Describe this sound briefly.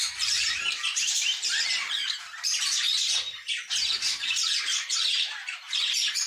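Budgerigars calling in a near-continuous stream of harsh, rasping chirps and squawks, with brief breaks.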